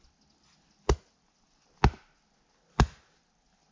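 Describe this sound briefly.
Kindling being split by hand.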